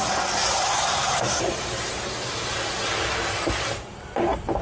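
Water spraying from a hose into a cut-down 55-gallon plastic barrel, rinsing out plastic shavings; the steady hiss stops about a second in. Near the end come a few sharp knocks as the plastic barrel is handled, the loudest about four seconds in.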